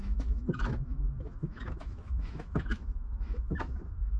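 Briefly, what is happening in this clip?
Irregular small squeaks and clicks of a squeegee and fingertips pressing wet paint protection film around a car hood's edge, over a low steady rumble.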